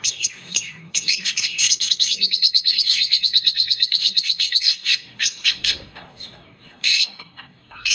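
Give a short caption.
A flock of caged budgerigars and lovebirds chirping and chattering nonstop in high, shrill calls.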